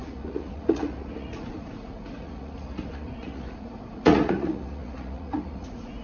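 Sliced golden beets sliding off a flexible plastic cutting sheet and dropping into a glass bowl: scattered light knocks and clinks, with one louder knock about four seconds in.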